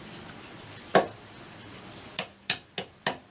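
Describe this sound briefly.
A large knife chopping chicken head, feet and wings into mince on a wooden stump chopping block.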